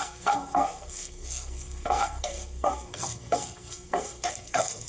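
Wooden spatula stirring grated coconut in a non-stick pan, scraping and tapping against the pan in quick strokes about three times a second.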